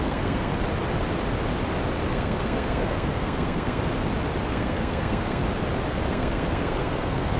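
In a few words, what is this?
radio static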